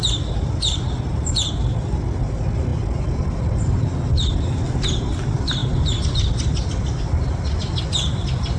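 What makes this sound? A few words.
bird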